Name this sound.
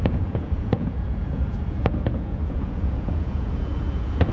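fireworks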